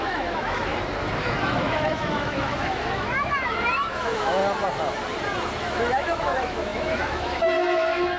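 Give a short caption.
Crowd chattering beside a train standing at a station platform over a low steady hum.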